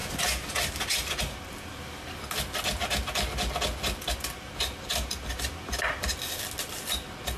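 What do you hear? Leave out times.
Metal spoon scraping the white pith out of a halved bitter gourd, the part where its bitterness collects: short scraping strokes in uneven bursts with pauses, a few of them much louder.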